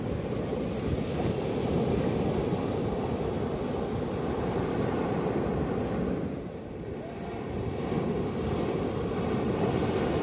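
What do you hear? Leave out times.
Small sea waves breaking and washing up a sandy shore.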